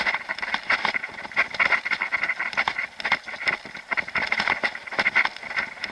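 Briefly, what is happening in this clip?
Mountain bike rolling fast along a gravel forest track: tyres crunching over the stones and the bike rattling over the bumps in a dense, uneven clatter.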